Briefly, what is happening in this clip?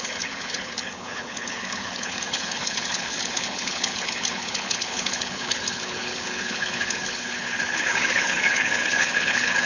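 Model trains running on a layout.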